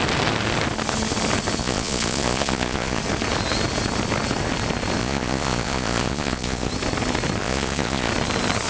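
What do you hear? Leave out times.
3DR Solo quadcopter's motors whining at idle.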